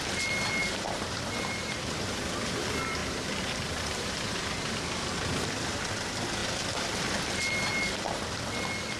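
Street traffic passing over a wet, potholed road: a steady mix of car, pickup-truck and motorcycle engines and tyre noise. A few short, high beeps sound now and then.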